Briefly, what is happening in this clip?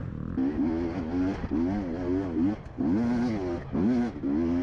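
Enduro motorcycle engine revving hard.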